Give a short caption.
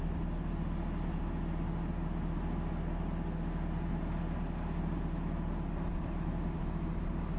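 Steady, loud machine hum with a low drone that holds unchanged throughout.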